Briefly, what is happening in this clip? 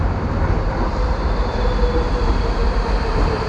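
Docklands Light Railway train running, heard from inside the carriage: a steady rumble of wheels on track.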